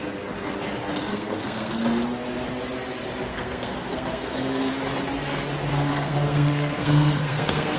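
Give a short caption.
Standard gauge Waterman Burlington Zephyr model train running on three-rail tinplate track: a steady electric motor hum whose pitch wanders, over the rolling of its wheels.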